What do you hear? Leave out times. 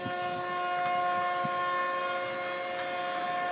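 Several ship horns sounding long, steady blasts together at different pitches, the customary salute as a new ship slides down the slipway into the water.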